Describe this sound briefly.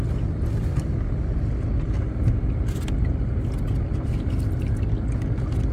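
A small fishing boat's engine running steadily with a low drone.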